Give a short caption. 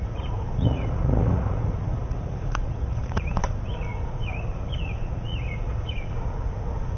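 Carniolan honey bees at a hive entrance.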